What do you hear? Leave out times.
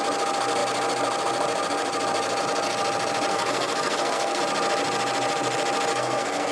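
Small metal lathe running with a carbide tool turning down a connecting-rod bar in an interrupted cut, chips coming off steadily; the machine gives a steady whine throughout.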